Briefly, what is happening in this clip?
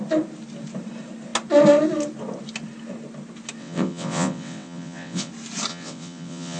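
Scattered clicks, knocks and scrapes of gloved hands handling a narrowboat's stern gland and propeller shaft while fitting greased packing rope.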